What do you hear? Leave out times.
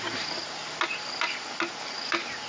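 A blade chopping and shaping a bamboo peg.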